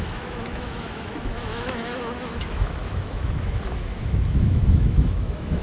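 Honeybees buzzing around an open hive, with one bee's wavering hum standing out close by in the first half, over a low rumble of wind on the microphone that swells toward the end.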